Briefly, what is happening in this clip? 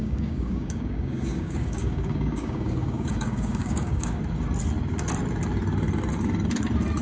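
Steady low rumble of city background noise.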